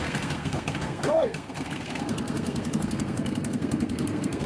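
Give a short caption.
Longtail boat engine running with a rapid, even beat.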